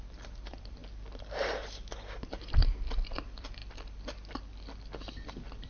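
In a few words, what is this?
chewing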